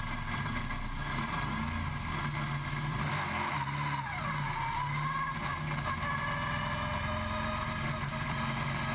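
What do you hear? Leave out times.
Stock car's V8 engine, heard from inside the cockpit, running at a steady held rev during a pit stop.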